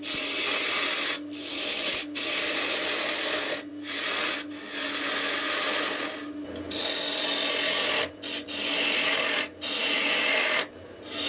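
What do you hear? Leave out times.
Gouge cutting a spinning wooden blank on a wood lathe.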